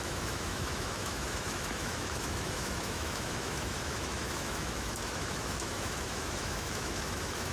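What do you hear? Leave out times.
Steady rain falling on a city street and buildings during a thunderstorm.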